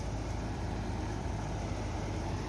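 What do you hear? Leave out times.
Massey Ferguson 260 Turbo tractor's diesel engine running steadily under load, driving a large wheat thresher through its PTO shaft, the thresher drum spinning as it threshes wheat.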